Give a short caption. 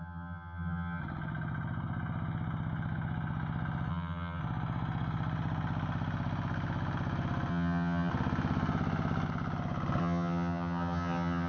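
Engine of a small homemade farm tractor running steadily under load while ploughing.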